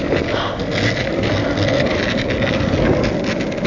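Skateboard wheels rolling over street pavement: a steady rolling rumble with many small clicks and ticks.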